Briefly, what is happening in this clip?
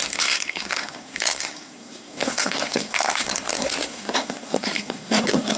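Tabby cat wrestling a fur toy mouse on a woven fabric bedspread.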